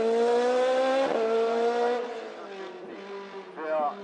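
Race car engine accelerating hard up a hill, its pitch climbing in each gear, with an upshift about a second in. Its sound fades quickly as the car pulls away into the distance.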